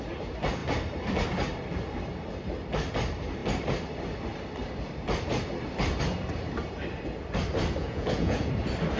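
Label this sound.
freight train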